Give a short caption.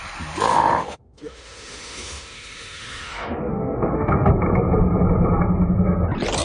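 Die-cast toy cars rolling at speed down plastic drag-strip lanes.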